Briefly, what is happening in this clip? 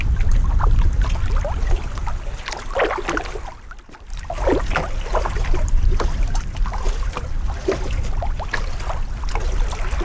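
Wind buffeting the microphone.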